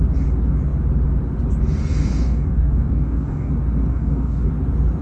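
Steady low rumble of room noise with no other activity, and a brief soft hiss about two seconds in.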